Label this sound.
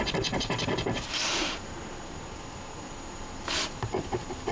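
scratch ticket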